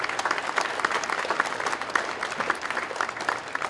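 Audience applauding: many hands clapping at once in a steady, dense patter that starts to thin out near the end.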